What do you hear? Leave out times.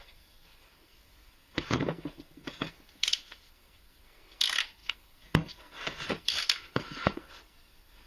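Unboxing handling noise: a cardboard box and its contents being moved and taken out, with scattered light clicks and rubs.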